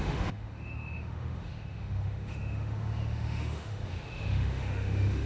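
Outdoor background rumble, with a loud hiss that cuts off abruptly about half a second in. Faint short high beeps repeat about once a second over the rumble.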